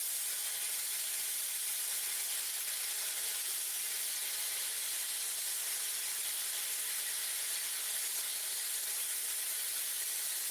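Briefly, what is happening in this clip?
Plasma cutter's arc and compressed-air jet hissing steadily as the torch cuts 5 mm steel plate at a low 18-amp setting. At this setting it almost, but not quite, cuts through.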